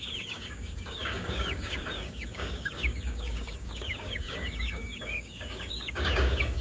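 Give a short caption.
A flock of young chickens peeping and chirping continuously in a dense stream of short, high, falling chirps, with a few brief knocks.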